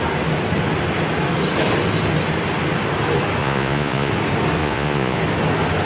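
Steady background hum and rushing noise, like a running machine, with a single short click about two seconds in.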